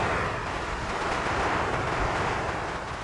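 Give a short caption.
Rustling and rubbing as a cloth smooths a vinyl sticker onto a Sintra board and its backing is peeled away, swelling louder in stretches, with scattered light knocks and a steady low hum underneath.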